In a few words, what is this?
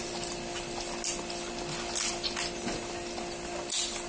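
cutlery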